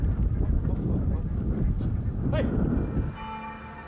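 Low outdoor rumble with a short man's shout of "hey" about two and a half seconds in; shortly before the end a steady chord of several held tones sets in, quieter than the rumble.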